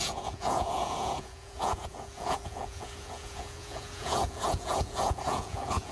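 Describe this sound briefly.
Canister vacuum running with a steady hiss and motor tone, its plastic crevice nozzle scraping and rubbing back and forth over car floor carpet in rapid strokes.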